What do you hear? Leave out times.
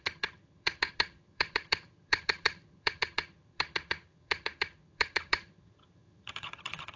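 Custom SAM S65v2 mechanical keyboard with lubed Gateron Oilking linear switches on a polycarbonate plate.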